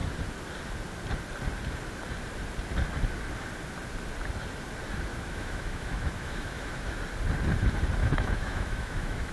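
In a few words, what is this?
wind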